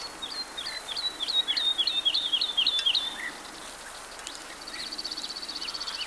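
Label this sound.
songbird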